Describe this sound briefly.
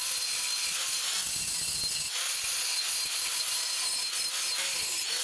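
Angle grinder running with a steady whine, its disc grinding down built-up weld metal on a steel plate to flatten the bead before the next pass.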